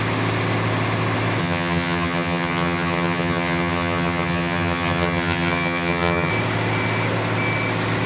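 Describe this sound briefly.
Heavy diesel site machinery, a piling rig's hydraulic power pack and crawler crane, running steadily at a constant speed with a deep drone.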